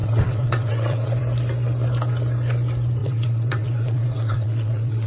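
Wooden spoon stirring soaked dried peas into a tomato-masala gravy in the steel inner pot of an electric pressure cooker: irregular scrapes and taps, the loudest knock about half a second in, over a soft sizzle of the gravy. A steady low hum runs underneath.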